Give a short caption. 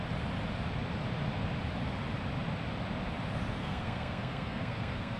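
Wind blowing on the microphone, a steady low rushing noise, over the wash of surf on a sandy beach.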